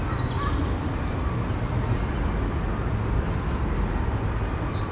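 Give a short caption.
Outdoor park ambience: a steady low rumble with faint, brief high calls of small birds scattered through it.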